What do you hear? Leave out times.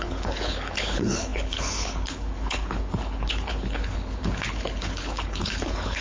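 People eating rice and duck curry with their hands close to the microphone: wet chewing, lip smacks and fingers working the food, heard as many short sharp clicks.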